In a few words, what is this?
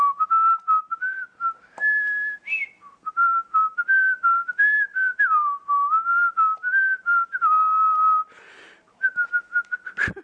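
whistling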